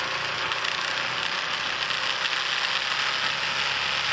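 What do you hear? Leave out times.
Vehicle engine running with a steady low hum under road and wind noise while driving.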